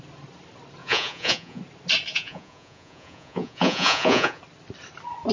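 Metal table-frame parts and a flat panel being handled on cardboard: a few irregular scrapes and rustles with light knocks, the longest about three and a half seconds in.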